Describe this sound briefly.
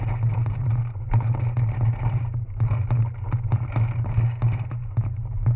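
Loud wind and road noise buffeting a handlebar-mounted action camera on a moving bicycle, with a few knocks from bumps.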